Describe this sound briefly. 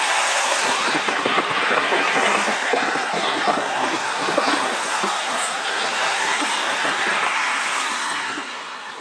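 Siren of a 2015 E-One Quest 100-foot rear-mount aerial ladder fire truck running on a call.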